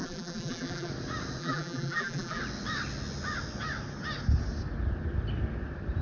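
A bird calling in a quick run of about eight short notes, roughly two or three a second. Near the end comes a sudden low thump, followed by uneven low rumble.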